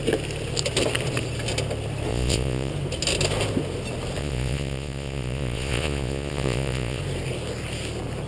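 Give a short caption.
Jeep Cherokee XJ crawling slowly over rocks.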